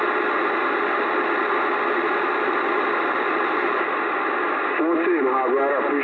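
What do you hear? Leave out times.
Bearcat CB radio receiving channel 28 on AM: a loud, steady hiss of static.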